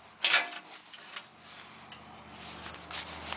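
Metal hand tools clinking and ticking against a truck's crossmember bolts, with one sharp clank just under half a second in. A low steady hum comes in about one and a half seconds in.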